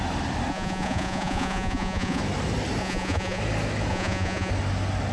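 Road traffic: a motor vehicle's engine running with a steady low hum that grows stronger about halfway through, over a wash of road noise.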